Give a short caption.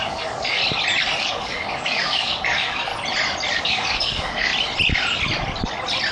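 A pack of banded mongooses chattering: a dense, constant stream of quick high-pitched twittering chirps from many animals at once, the calls of a group mobbing a snake.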